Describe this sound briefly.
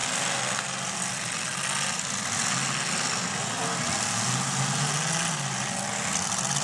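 Several demolition derby cars' engines running together, revving up and down unevenly over a dense, steady din.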